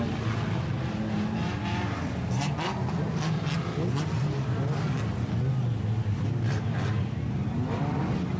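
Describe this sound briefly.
Several banger racing cars' engines running as they race round the track, a steady loud low drone.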